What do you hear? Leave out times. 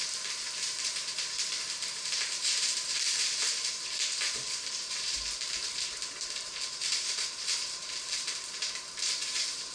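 Food frying in a pan on the stove: a steady sizzle with many small crackles and pops.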